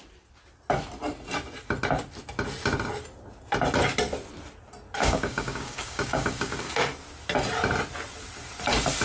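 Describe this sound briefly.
Bread slices frying in a nonstick frying pan, sizzling, while a metal spoon repeatedly knocks and scrapes against the pan and bread.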